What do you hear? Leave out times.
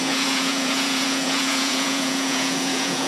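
A 2200 PSI electric pressure washer running steadily, a constant motor hum with a high whine over the hiss of its water jet spraying.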